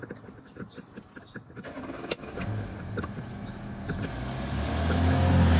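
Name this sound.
vehicle engine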